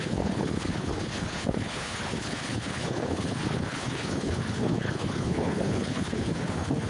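Wind from a heavy rainstorm buffeting the microphone, a steady low noise, with rain falling.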